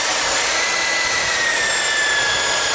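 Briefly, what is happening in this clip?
DeWalt rotary buffer running steadily at high speed, about 3,000, spinning a wool pad to throw the grit out of it, with a steady motor whine.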